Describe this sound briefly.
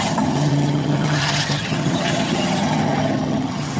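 Subaru Impreza rally car's flat-four engine revving hard, its pitch climbing and dropping repeatedly as it accelerates and shifts, with loose gravel spraying from the tyres as it slides through a corner.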